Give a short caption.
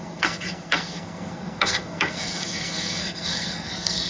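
Chalk on a chalkboard as an equation is written.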